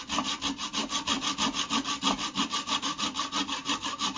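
Kobalt Japanese-style pull saw, whose teeth have little set, cutting small wooden tabs flush off a wooden floor-vent grill. It makes short, rapid rasping strokes, about five a second.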